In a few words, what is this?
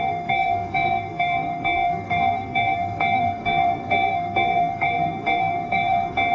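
railroad crossing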